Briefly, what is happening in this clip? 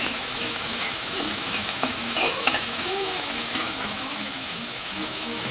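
Chopped onions sizzling in hot oil in a heavy pan, stirred with a perforated steel ladle that scrapes and clacks against the pan.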